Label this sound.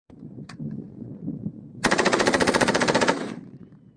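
rifle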